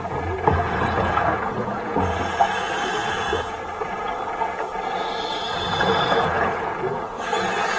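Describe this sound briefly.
Scuba diver breathing through a regulator underwater.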